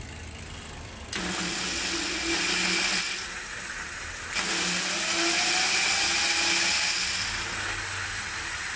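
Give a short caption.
Four small 775-size brushed DC motors, run on 24 V, driving a bicycle's rear wheel through the chain.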